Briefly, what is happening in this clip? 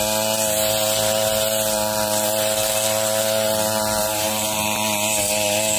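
Backpack brush cutter engine running at high speed while its metal blade cuts through dry, dead grass.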